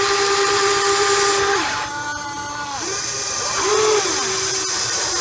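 Huina 580 RC toy excavator's small electric motors whining as the boom and bucket move: a steady whine for about two seconds, a lower, quieter stretch, then short whines that rise and fall in pitch as the motors start and stop.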